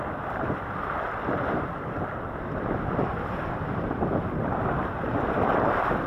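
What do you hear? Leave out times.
Water rushing along a water slide under a rider, with wind buffeting the microphone and swelling in waves.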